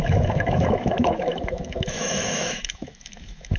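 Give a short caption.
Scuba diver breathing through a regulator underwater.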